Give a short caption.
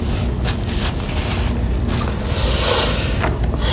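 Eating noises with a plastic spoon.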